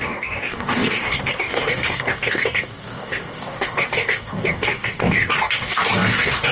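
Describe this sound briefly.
Young ducks calling in rapid strings of short quacks and squawks while swimming in a bathtub, with a few brief pauses.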